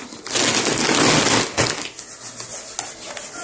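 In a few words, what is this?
plastic packaging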